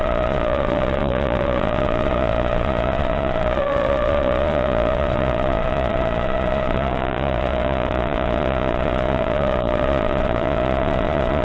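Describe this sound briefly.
FPV quadcopter's motors and propellers giving a steady whine at cruise throttle, its pitch wavering slightly as the throttle shifts, over heavy hiss.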